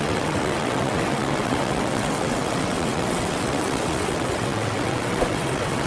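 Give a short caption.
Fast, flood-swollen river rushing over rocks and boulders, a steady loud rush of water.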